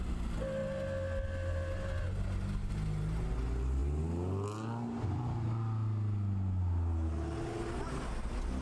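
Car engines as several cars pull away one after another, one revving up sharply about halfway through and then fading as it passes and drives off.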